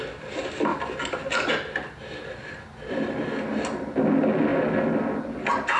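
Scraping and rubbing against wood as men scramble through a timber-shored tunnel and up its ladder. A few scattered knocks come in the first two seconds, then a steadier, louder rustle starts about four seconds in.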